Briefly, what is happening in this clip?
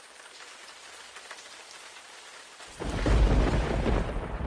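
Rain falling steadily.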